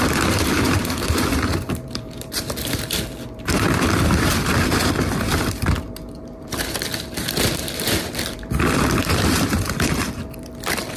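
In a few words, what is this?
rustling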